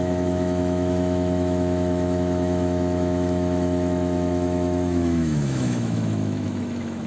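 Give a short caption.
Small Sea-Pro outboard motor on an inflatable boat running steadily at speed.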